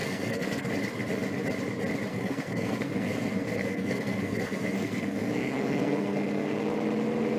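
Car engine running loud and steady, its pitch rising slightly near the end.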